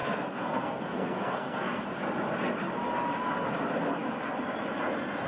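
Blue Angels jets flying in formation, a loud, steady jet engine noise.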